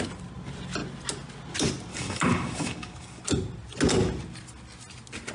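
Sharp metal clicks and knocks as an R744 (CO2) air-conditioning service coupling and its hose are handled and fitted onto the low-pressure service port, in a series of separate clicks, the loudest about two and three and a half seconds in.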